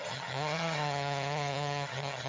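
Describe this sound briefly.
Two-stroke Stihl chainsaw running at high revs while ripping kapur logs lengthwise into slabs and planks, its pitch sagging under the load of the cut and rising again.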